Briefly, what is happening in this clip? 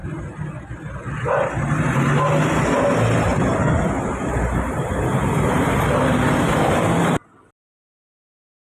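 Street traffic.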